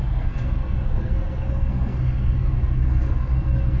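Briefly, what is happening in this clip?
Cabin noise of a Dubai Metro train running at speed along its elevated track: a steady low rumble.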